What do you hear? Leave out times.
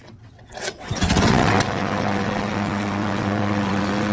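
Briggs & Stratton single-cylinder lawn mower engine on a Craftsman 6.75 mower starting up.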